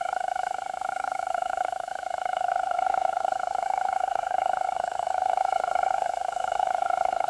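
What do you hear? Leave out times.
Western green toad (Bufo debilis insidior) mating call: one long trill played back at a quarter of normal speed, which lowers its pitch and slows the trill rate.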